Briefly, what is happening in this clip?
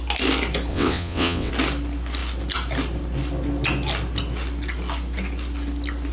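A tortilla chip dipped in queso, bitten and chewed close to the microphone.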